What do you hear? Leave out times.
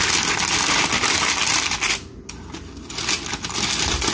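Parchment paper crinkling and rustling in long stretches as it is gripped and folded around the edge of a pizza on a baking sheet.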